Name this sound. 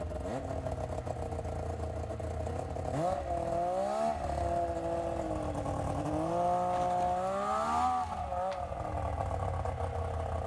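snowmobile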